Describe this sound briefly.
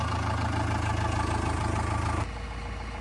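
A few sharp clicks and knocks.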